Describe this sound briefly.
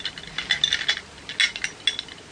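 Ice cubes and a metal straw clinking against a drinking glass as the drink is stirred.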